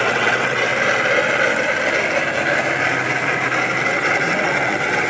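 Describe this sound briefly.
G scale model Shay locomotive's geared drive whirring as it runs along the track pulling log cars, growing louder as it comes close and fading as it moves away, its pitch sliding slowly up and down.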